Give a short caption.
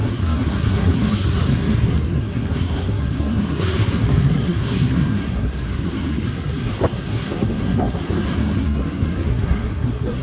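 Freight train's covered hopper cars rolling past close by: a steady, loud rumble of steel wheels on the rails, with scattered clicks and clanks from wheels and couplers.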